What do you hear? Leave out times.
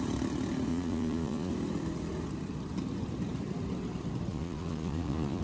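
Racing go-kart engines running at speed on the track.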